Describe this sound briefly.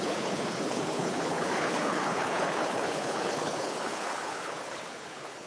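Sea waves washing onto a shore.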